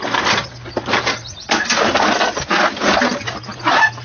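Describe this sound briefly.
Metal pots, lids and other household items clattering and scraping as they are shifted about, in irregular knocks, over a steady low hum.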